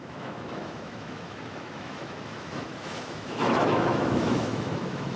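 Ship's bow breaking through sea ice: a steady rush of water and ice along the hull, swelling about three and a half seconds in to a louder splashing surge as the bow rides into a floe.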